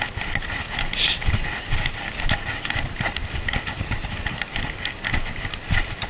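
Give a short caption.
Footsteps crunching on packed snow as a hiker walks along a winter trail, a run of short, uneven crunches at walking pace.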